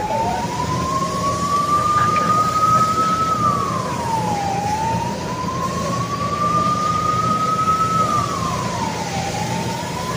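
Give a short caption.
Emergency-vehicle siren on a slow wail.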